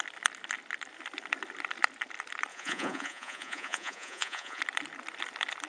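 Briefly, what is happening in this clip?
Water gurgling and sloshing around a camera used while snorkelling, with a constant fine crackle of small clicks.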